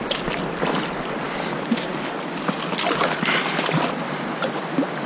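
River water rushing and lapping over rocks in shallow water, with scattered small splashes and trickles close by.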